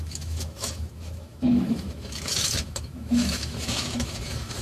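Crinkling of an aluminium-foil sandwich wrapper and rustling of a paper napkin in several short bursts, with chewing.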